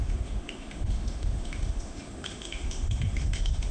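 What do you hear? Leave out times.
Hot oil sizzling with dense, irregular crackling around urad dal vadas deep-frying in a pan.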